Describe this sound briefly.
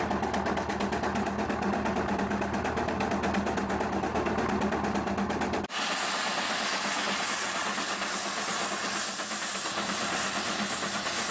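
Steam traction engine working hard under a plow load, its exhaust beating in a rapid, even chuff.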